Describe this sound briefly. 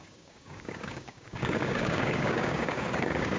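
Doves inside a wire-mesh cage trap flapping and scuffling against the wire as a hand reaches in to catch one.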